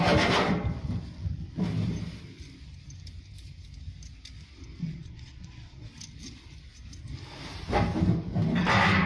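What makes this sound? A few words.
bolts and nuts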